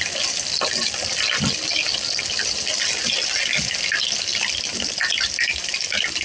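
Coated whole potatoes deep-frying in hot oil on a low flame: a steady sizzle with many small scattered crackles and pops.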